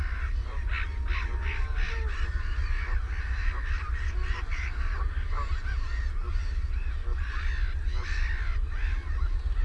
Stone Cottages, Woodbridge, UK - Belpers Lagoon soundscape ... late evening ...
Belpers Lagoon soundscape ... late evening ... RSPB Havergate Island ... fixed parabolic to minidisk ... calls from ... herring gull ... black-headed gull ... sandwich tern ... avocet ... redshank ... oystercatcher ... dunlin ... snipe ... ringed plover ... mallard ... shelduck ... canada goose ... background noise from shipping and planes ...
21 April